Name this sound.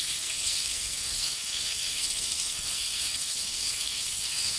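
air blow gun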